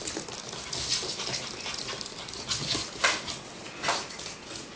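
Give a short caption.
Yorkshire terrier puppies playing rough on a hardwood floor: quick scuffling and clicking, with panting, and two short barks.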